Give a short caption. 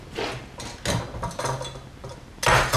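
Clecos being pulled out of an aluminium wing rib with cleco pliers: a string of irregular sharp metallic clicks and clinks as each temporary fastener is released and handled.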